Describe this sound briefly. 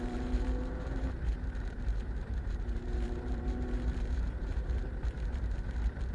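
BMW E36 328i's 2.8-litre straight-six engine pulling hard through the gears, its note climbing and dropping over and over.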